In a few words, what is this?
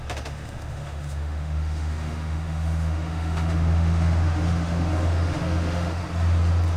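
engine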